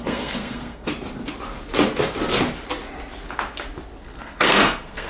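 A cardboard meal-kit delivery box being opened by hand: scattered rustles and scrapes of the flaps and packaging, with one short, louder scrape about four and a half seconds in.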